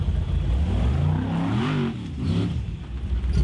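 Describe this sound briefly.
Formula Offroad buggy engine revving hard.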